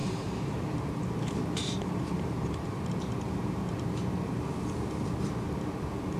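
Steady low-pitched background hum with a few faint light clicks.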